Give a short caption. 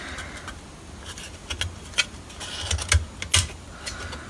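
Hard plastic case parts clicking, tapping and scraping as they are handled and slid together.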